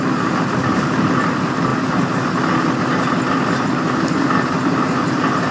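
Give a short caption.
Heavy truck engine idling steadily while an end-dump trailer's steel box is lowered.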